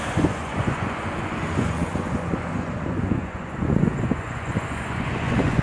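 Boeing 747-400F freighter's four jet engines running on the runway, a steady rushing noise that grows louder near the end, with wind buffeting the microphone.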